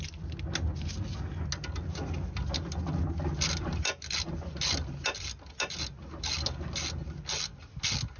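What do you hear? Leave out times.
Socket ratchet clicking in irregular runs as it turns and tightens the brake caliper bolts on a Ford Fiesta's front brake. A low rumble runs underneath.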